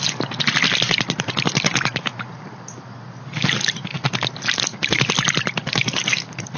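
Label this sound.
bathing bird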